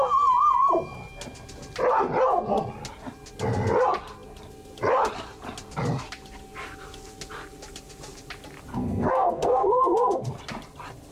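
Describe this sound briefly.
Dog barking in a run of separate barks.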